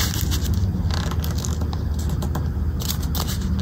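Origami paper being folded and creased by hand on a tabletop: a run of small crinkles and crackles as the fingers press the folds flat.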